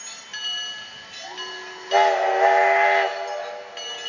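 Electric railway car's horn sounding a single blast: a soft start, then about a second of loud, steady tone, a little past the middle.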